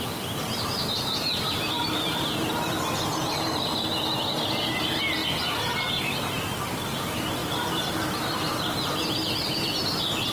Early Morning on Lock Awe, UK - Black Islands
8 May 2022, 05:30